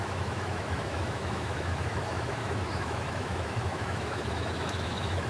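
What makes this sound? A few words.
river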